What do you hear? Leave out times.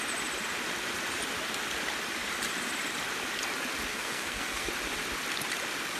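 Shallow river running over stones: a steady, even water noise, with a few faint high chirps over it.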